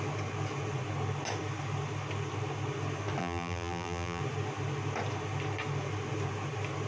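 A steady low hum, with a few light knocks and clicks of fruit pieces being handled in a plastic bowl. The sharpest click comes about one and a half seconds in.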